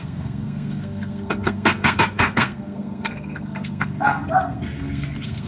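Plastic buckets being handled: a quick run of sharp hollow clacks about one and a half seconds in. A few short barks follow, over a steady low hum.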